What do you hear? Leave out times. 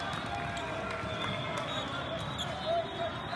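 Busy indoor volleyball hall: many overlapping voices of players and spectators, with short high tones scattered through.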